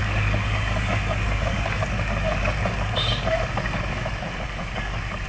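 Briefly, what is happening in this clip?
Kobelco SK100 tracked excavator's diesel engine running steadily as the machine drives off, slowly fading as it moves away.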